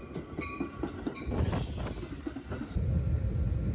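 Train on the rails, wheels clattering with a few high squeals. About three seconds in it changes abruptly to a steadier low rumble, as heard riding inside a moving train car.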